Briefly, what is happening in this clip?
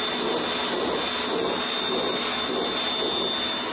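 Electric pressure washer running and spraying water onto a car's body panels: a steady high whine with the hiss of the spray.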